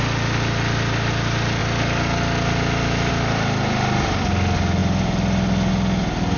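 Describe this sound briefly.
Lawn tractor engine running steadily.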